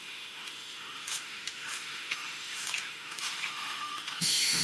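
Flaky croissant crust crackling faintly as hands tear it apart, a few small crisp crackles. About four seconds in, a steady hiss begins and runs on.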